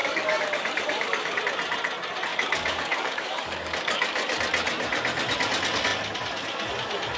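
Tractor engine running with an even, rapid clatter as it passes close by, with crowd voices underneath.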